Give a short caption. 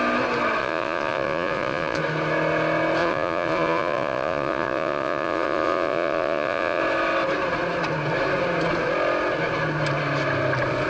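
Citroën C2 rally car's engine heard from inside the cabin, driven hard on a special stage. The pitch climbs steeply and drops back again and again as the driver runs up through the gears and lifts off for corners, over steady road and cabin noise.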